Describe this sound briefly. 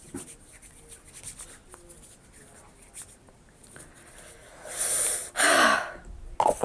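Soft handling sounds of hands rubbing in hand cream.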